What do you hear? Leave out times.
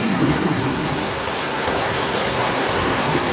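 Thunderstorm: steady heavy rain on water.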